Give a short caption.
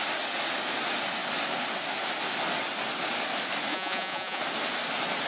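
Steady rushing of churning whitewater as a river pours through a standing surf wave.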